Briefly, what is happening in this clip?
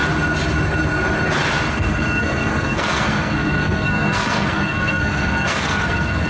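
Small steam switcher locomotive and passenger car turning on a turntable.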